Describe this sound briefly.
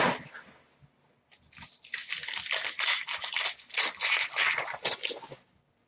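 Trading card pack wrappers being torn open and crinkled, with cards handled in between, in irregular rustling bursts.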